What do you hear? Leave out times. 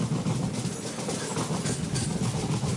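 Passenger train running, heard from inside a sleeper coach.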